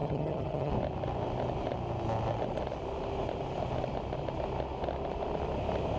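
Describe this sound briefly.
Motor scooter running steadily with wind rush and road noise, heard from a camera riding on the scooter.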